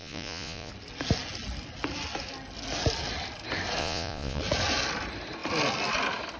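Rustling and rubbing on a chest-worn phone's microphone as its wearer crosses a high-ropes bridge of wooden rungs on steel cables. Scattered sharp clicks and knocks, about one a second, come from the clips, cables and boots on the rungs.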